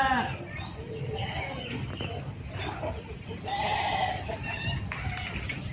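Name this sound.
livestock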